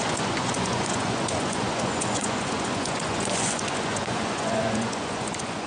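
Campfire of logs and oak branches crackling, with scattered sharp snaps and pops over a soft hiss, fading out near the end.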